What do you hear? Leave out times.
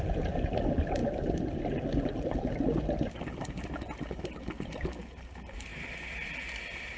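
Scuba divers' exhaled air bubbling and rushing, recorded underwater.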